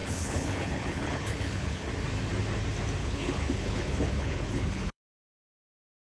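Steady running noise of a moving vehicle, a low rumble with some rattle. It cuts off abruptly about five seconds in.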